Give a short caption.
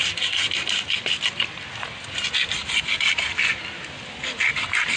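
Knife blade scraping the scales off a large freshwater fish, in rapid repeated strokes.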